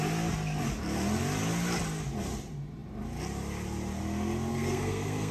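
Car engine accelerating hard through the gears, heard from inside the cabin. The pitch climbs and drops at upshifts about a second in and again near the middle, then climbs steadily for about three seconds before falling away near the end.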